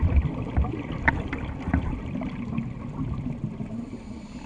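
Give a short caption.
Scuba regulator breathing heard underwater.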